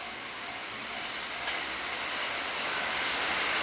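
Electric passenger train approaching at speed, the rumble of its wheels on the rails growing steadily louder as it nears. A faint steady high whine joins about one and a half seconds in.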